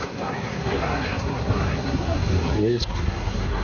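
Street ambience: passers-by talking in short snatches over a steady low rumble, with wind buffeting the microphone.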